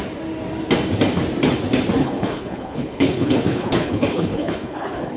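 Mumbai suburban electric local train (Central Railway EMU) running along the platform: a steady rumble of the coaches with repeated clattering knocks of the wheels over rail joints.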